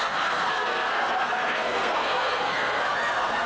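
A studio audience laughing, steady and unbroken.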